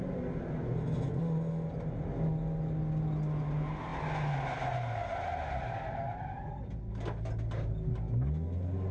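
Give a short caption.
A Ford Puma race car's four-cylinder engine, heard from inside the cabin, pulling hard, its pitch climbing and dropping with gear changes and braking.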